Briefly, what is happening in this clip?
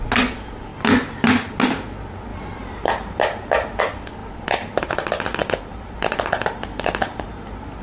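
Hard plastic toy fruit and a toy cutting board being handled and set down on a cloth, giving scattered sharp clicks and knocks with several short bursts of rattling clatter.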